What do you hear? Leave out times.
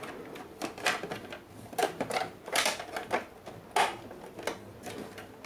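Irregular clicks, taps and clatter of blender parts and tools being handled.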